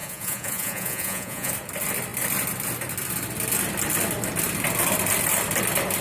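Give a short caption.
Wire shopping cart rolling over a concrete store floor: a steady wheel rumble and rattle of the metal basket.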